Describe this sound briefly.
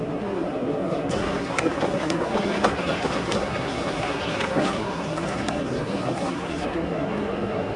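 Small clicks and taps of shellfish, shrimp and utensils being handled on a wooden cutting board, over a steady hum.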